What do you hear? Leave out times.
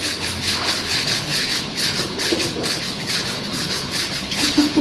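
A stick rubbing and scraping against a door in quick, continuous strokes.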